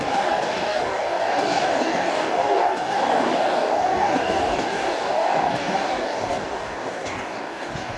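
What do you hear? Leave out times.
Passenger train hauled by a ChS7 electric locomotive running through a station at speed: a steady rushing noise with the coach wheels clattering over the rail joints.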